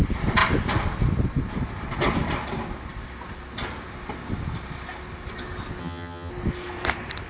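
Refuse truck emptying a wheeled bin at its rear: a loud low rumble of rubbish tipping in near the start, then metal clanks of the bin and lifter, and a steady hum from the lifter mechanism that ends in a sharp clank, over the truck's running engine.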